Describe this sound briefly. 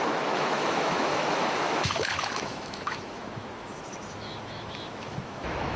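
River water rushing over a shallow rocky bed.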